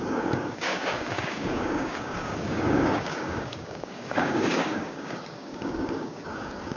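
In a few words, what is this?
skis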